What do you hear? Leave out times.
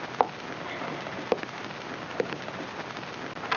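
Steady hiss and crackle of an old film soundtrack, with a few scattered sharp clicks and knocks.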